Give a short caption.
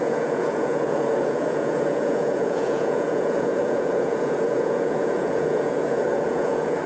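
Air/propane torch burning steadily into a Kaowool-lined brick furnace, a constant rushing flame noise as it heats a crucible of scrap silver toward melting.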